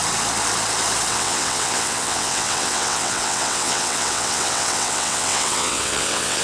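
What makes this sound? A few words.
floodwater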